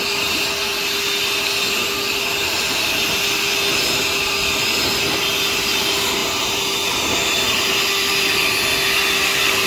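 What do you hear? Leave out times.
EGO Power+ LB7650E 56-volt brushless cordless leaf blower. Its fan whine rises and falls in several short trigger bursts.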